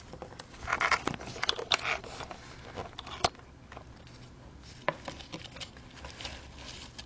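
Paper towel rustling and crinkling under fingers in a plastic tub, with scattered light taps and clicks; a busy patch of rustling about half a second in and single sharp clicks later on.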